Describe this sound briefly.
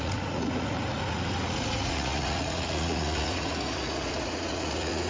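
Sonalika tractor's diesel engine running under load as it tows a brick-laden trailer up a dirt ramp, growing louder as it draws close.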